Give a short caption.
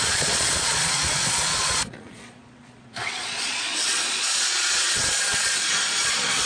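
Skilsaw circular saw cutting through an aluminum outboard engine bracket, running loud and steady under load.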